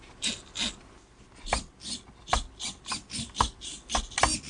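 The small hobby servos of a cheap pan/tilt servo gimbal moving in a dozen or so short jerks, each a brief burst of servo noise, as the radio transmitter's sticks are worked.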